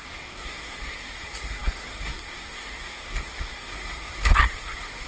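Wind buffeting the microphone in low, uneven gusts, with a few faint clicks and one louder, short scrape or knock about four and a half seconds in.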